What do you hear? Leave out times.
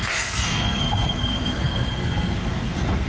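LA Metro Kinkisharyo P3010 light-rail train running past close by, with a steady low rumble under a thin, steady high squeal.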